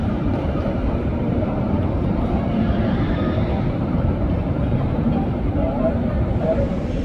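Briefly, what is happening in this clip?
Airport ambience: a steady low rumble of aircraft and ground equipment, with indistinct voices in the background.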